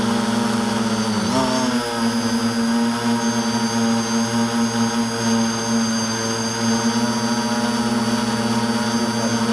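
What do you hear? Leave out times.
A DJI F450-clone quadcopter's four 1100 kV brushless motors and 9x5 carbon propellers run with a steady pitched hum.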